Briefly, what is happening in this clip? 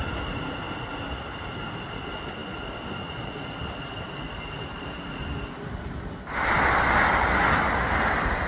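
NS Sprinter electric train pulling away from the station, its electric drive whining in several steady high tones over a low running rumble.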